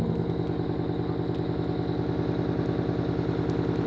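An engine running steadily at a constant speed, with an even, rapid pulse, and a few faint clicks over it.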